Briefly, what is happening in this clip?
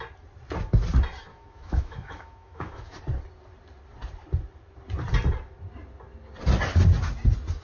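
A Doberman and a Siamese cat play-fighting close to the microphone: scuffling and irregular knocks and bumps, with the dog breathing hard.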